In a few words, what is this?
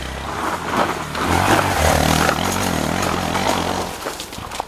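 motorcycle engine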